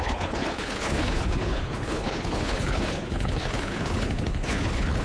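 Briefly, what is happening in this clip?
Dense gunfire: many rapid shots running together in a continuous clatter, with heavy low thuds underneath.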